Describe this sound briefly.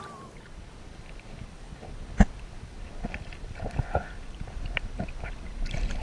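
Muffled underwater sound from a submerged camera.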